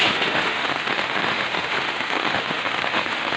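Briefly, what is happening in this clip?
Steady, dense rain falling outdoors.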